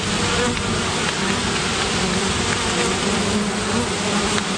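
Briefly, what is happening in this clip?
Honey bees buzzing in flight close around a hive entrance: a dense, steady hum whose pitch wavers as single bees pass near the microphone.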